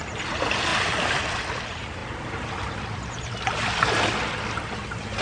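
A passing boat's wake washing and splashing against the hull of an anchored jon boat, coming in two surges.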